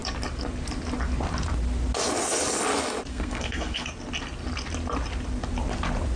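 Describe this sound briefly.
Close-miked eating sounds of a person slurping creamy sauce-coated noodles.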